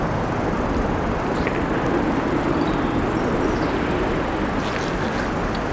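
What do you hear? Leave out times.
Steady outdoor background noise, a low even rush.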